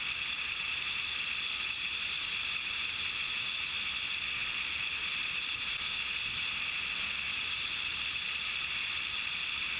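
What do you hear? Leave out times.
Steady rush of airflow over a wing-mounted camera on an aircraft in level flight, with a faint low engine drone underneath.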